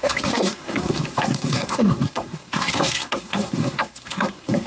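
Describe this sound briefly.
Rowboat being rowed: oars dipping and splashing, with irregular clunks and knocks from the oars and boat, and wind buffeting the microphone.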